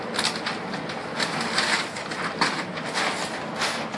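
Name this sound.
masking paper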